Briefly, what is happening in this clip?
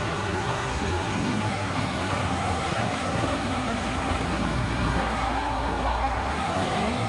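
Fire trucks rolling slowly past with their engines running.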